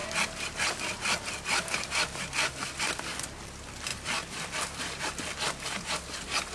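Hand saw cutting through the trunk of a small conifer, felling a Christmas tree, in a steady back-and-forth of about three strokes a second with a short pause about halfway. It is faint, heard from a few metres off.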